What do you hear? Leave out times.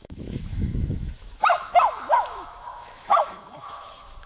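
Small dog barking in sharp yaps, each one dropping a little in pitch: three quick barks, a single bark.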